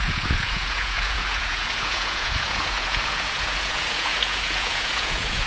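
Garden fountains splashing steadily, with irregular low thumps underneath.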